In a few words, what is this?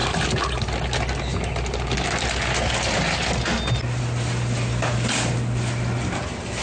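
pouring liquid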